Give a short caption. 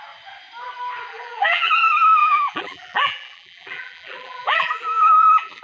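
Hunting dogs barking and yelping in short bursts on a wild boar hunt.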